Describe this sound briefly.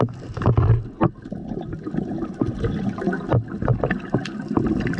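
Scuba diver breathing through a regulator underwater.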